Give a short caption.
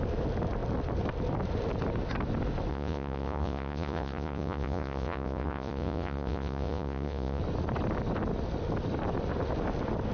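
Wind buffeting the microphone: a steady, loud low rumble broken by frequent short crackles.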